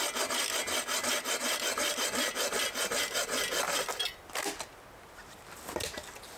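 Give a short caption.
Bow saw cutting a dead log for firewood in quick back-and-forth strokes.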